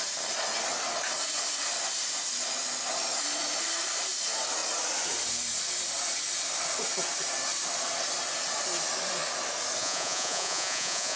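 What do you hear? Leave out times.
Steady hiss of a gas brazing torch's flame as it heats a bridge tube between the stays of a steel bicycle frame.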